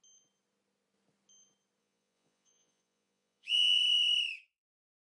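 Countdown-style start signal: three short, faint, high pips about a second apart, then one long, loud tone at about the same pitch that lasts about a second.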